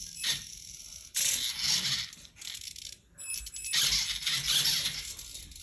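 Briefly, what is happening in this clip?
Kyosho Mini-Z Buggy radio-controlled car driven on a wooden floor: its small electric motor whines and its tyres squeal in bursts as it accelerates and turns.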